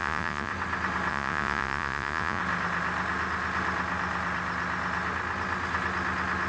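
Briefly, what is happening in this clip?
The 1979 P&H 430 ATC truck crane's chassis engine idling steadily while it drives the power steering hydraulic circuit that works the outriggers.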